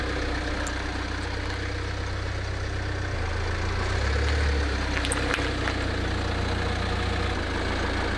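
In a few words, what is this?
car crushing objects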